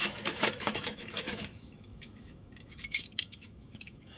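Lakeside steel combination wrenches clinking and rattling against each other and the metal tool box as they are lifted out and handled. A busy clatter in the first second and a half is followed by scattered single clinks, one sharp and loud about three seconds in.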